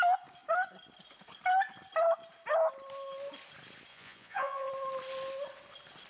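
Beagles baying as they run a rabbit's scent trail. A quick run of about six short, high yelps comes first, then one long drawn-out howl about two-thirds of the way through.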